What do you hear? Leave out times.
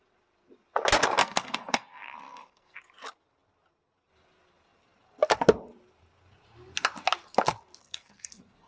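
A car tyre crushing a plastic toy car and other small objects: several bursts of cracking and crunching, separated by silence.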